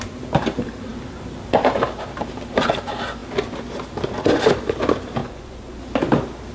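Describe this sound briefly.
Foil-wrapped Panini Prizm trading card packs being pulled out of cardboard hobby boxes and stacked on a table: irregular crinkling of the foil wrappers with scattered knocks and taps of packs and box.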